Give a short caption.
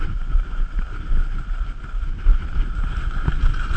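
Skis running over snow with wind buffeting the helmet-mounted GoPro's microphone, a steady rush that swells and eases with speed.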